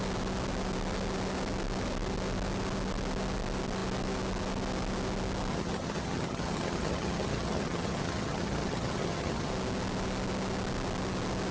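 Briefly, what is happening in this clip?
Ultralight trike's engine and propeller droning steadily at constant cruise power, under a loud, even hiss of air.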